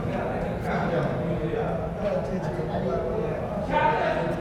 東興宮, 新北市貢寮區福隆里 - In the temple
In the temple
Zoom H4n+ Rode NT4